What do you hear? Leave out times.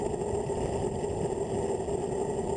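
Steady, muffled rush of wind and road noise on a camera mounted on a road bike's handlebars during a fast descent, with a constant low drone running under it.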